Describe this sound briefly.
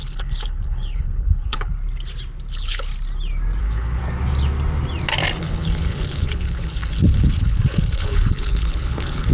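Carrots being grated on a handheld flat grater: a quick, even run of rasping strokes.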